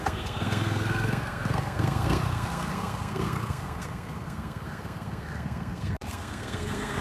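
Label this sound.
motor vehicle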